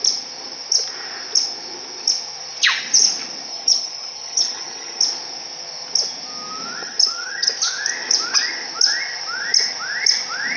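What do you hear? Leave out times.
Wild birds and insects calling.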